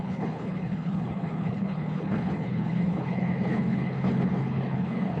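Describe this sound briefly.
Diesel railcar (a JR West KiHa 120) running at steady speed through a single-track tunnel, heard from inside the car. Its engine gives a steady low drone under the rumble of wheels on rail, with a faint high whine and a few scattered wheel clicks.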